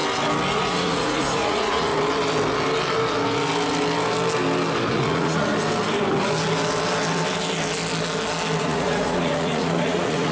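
Stock car engines running at speed around a dirt oval during a heat race. The engine notes are loud, steady and layered, drifting up and down in pitch as the cars go around.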